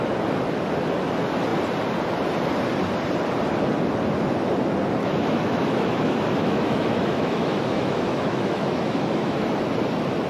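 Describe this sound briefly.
Steady rush of surf breaking on a sandy beach.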